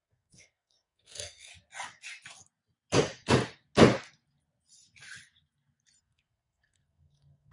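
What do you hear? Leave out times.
Close-up biting and chewing of crispy Korean fried chicken in a sweet soy garlic glaze, its potato-flour coating crunching loudly.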